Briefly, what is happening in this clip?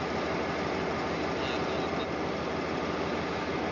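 Diesel engine of a stationary HST (Class 43) power car idling steadily.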